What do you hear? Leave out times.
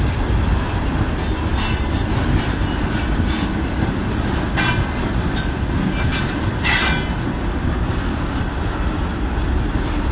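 Freight train of open gondola wagons rolling past: a steady heavy rumble of wheels on the rails.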